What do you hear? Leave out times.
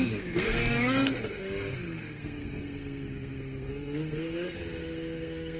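Snowmobile engine running while riding through deep snow, revving up and down again and again.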